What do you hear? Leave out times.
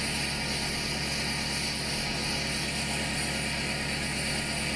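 2012 GMC Sierra's LML Duramax 6.6-litre V8 turbo-diesel idling steadily through a 5-inch straight pipe into an 8-inch axle dump, with no muffler, as it warms up after a cold start. The idle drones evenly and never revs.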